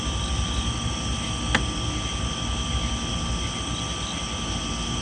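Steady chorus of night insects trilling, with a low rumble underneath and a single sharp click about one and a half seconds in.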